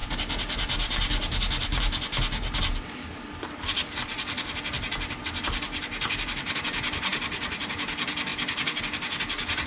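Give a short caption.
Sandpaper (180 grit) rubbing back and forth by hand over a glued plastic model seam, knocking down glue and high spots.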